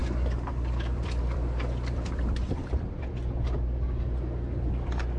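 Boat's engine running with a steady low drone, under a wash of water and deck noise with scattered sharp clicks and knocks.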